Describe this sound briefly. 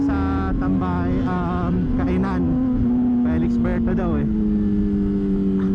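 Honda CBR600RR's inline-four engine heard from the rider's seat, running at high revs under steady throttle, its pitch sinking slowly.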